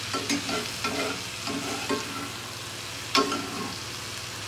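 Slotted metal spoon stirring and scraping sauced vegetables around a cast-iron skillet, over a low steady sizzle. The strokes come irregularly, with a sharper scrape about three seconds in.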